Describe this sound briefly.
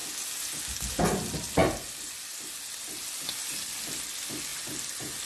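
Green beans sizzling in olive oil in a non-stick frying pan, a steady hiss, frying with no water added.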